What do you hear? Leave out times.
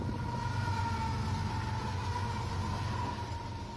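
Double-stack container freight cars rolling past: a steady rumble of wheels on rail.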